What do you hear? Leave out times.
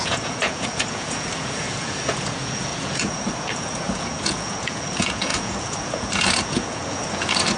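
Tongue-and-groove pliers and a plastic RV city water inlet clicking and scraping against a brass fitting as the inlet is screwed on and tightened, in scattered irregular clicks.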